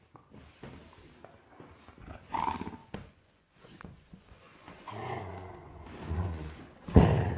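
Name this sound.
dog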